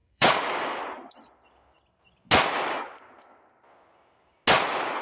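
Three 9mm shots from a CZ P01 pistol, about two seconds apart, each followed by an echo that trails off over about a second. A light high clink follows each shot.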